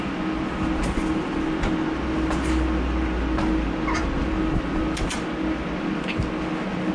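Steady low hum with a held tone, with about nine light clicks and taps scattered through it.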